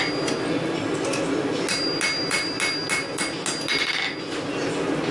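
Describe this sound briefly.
Blacksmith's hand hammer striking red-hot steel on an anvil while forming an S-hook: several runs of quick ringing blows separated by short pauses, with the anvil ringing after each strike, over a steady background hum.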